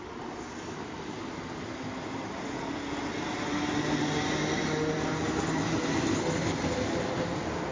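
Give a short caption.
Class 321 electric multiple unit running in alongside the platform and passing close by, with a steady motor hum over the rumble of its wheels.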